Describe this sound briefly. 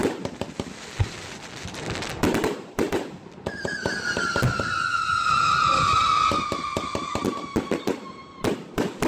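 A multi-shot firework cake firing: a rapid, irregular run of launch thuds and bursting reports.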